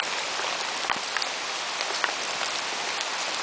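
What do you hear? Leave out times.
Rain falling into shallow puddles and wet grass: a steady hiss with scattered sharp drip ticks, a few of them much louder than the rest.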